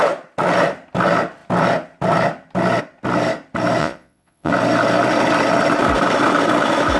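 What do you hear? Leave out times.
Electric food chopper grinding chunks of squash.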